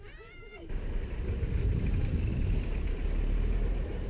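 A brief pitched call, meow-like and rising and falling, in the first second. Then, from about a second in, outdoor street noise with car traffic and a heavy low rumble.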